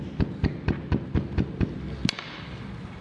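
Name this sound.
dough thumping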